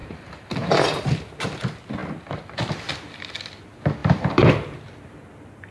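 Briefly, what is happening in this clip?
Bengal kitten's paws thumping and scrabbling on a wooden floor and against a sisal scratching tower as it leaps and pounces, in four short bursts of quick knocks.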